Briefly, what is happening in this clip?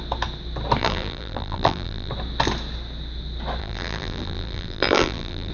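Small metal clicks and scrapes of a jeweler's screwdriver working a hard-drive screw out of a laptop's plastic drive bay.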